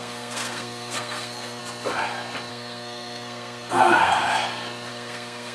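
Steady, faint electrical mains hum, with a few soft knocks and one brief louder noise about four seconds in.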